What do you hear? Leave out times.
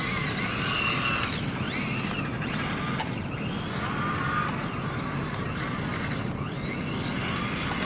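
Electric motor and drivetrain whine of a Tamiya TT-02D 1/10 RC car running on grass, rising and falling in pitch as the throttle is worked.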